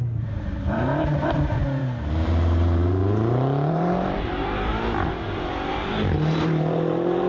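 BMW X5M's 4.4-litre twin-turbo V8 revving in neutral, then accelerating hard with the engine note climbing steadily. About two-thirds through the pitch drops and climbs again as it shifts up.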